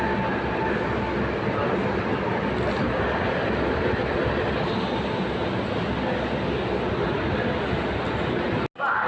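Steady, even hubbub of a railway station platform, breaking off abruptly near the end.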